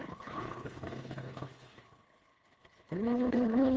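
Motorcycle engine coming closer. A faint low hum comes first, then a short lull. About three seconds in, a much louder steady engine note sets in, wavering slightly in pitch.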